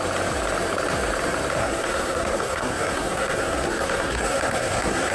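Smeg stand mixer running steadily at speed, its wire whisk beating Swiss meringue buttercream in the stainless steel bowl as melted chocolate is mixed in.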